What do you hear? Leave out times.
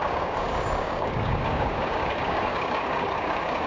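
Derby Class 108 diesel railcar under way, heard from inside the train: steady engine noise mixed with wheel and rail noise, with a few short clicks.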